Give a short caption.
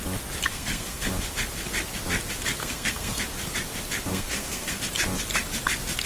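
Wild boar at a rubbing spot, picked up faintly by a trail camera's microphone: irregular crackling and rustling over a low rumble.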